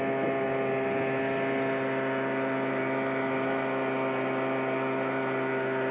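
Small boat's outboard motor running steadily at an even speed, a constant droning hum with no change in pitch.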